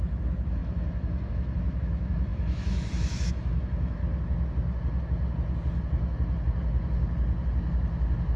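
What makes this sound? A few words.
diesel locomotive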